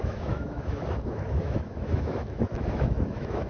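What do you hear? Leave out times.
Wind buffeting a phone microphone on a moving bicycle, a steady low rumble.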